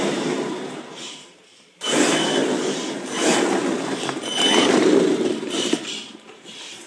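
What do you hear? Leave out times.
An HPI electric drift RC car's motor whining in repeated short throttle bursts.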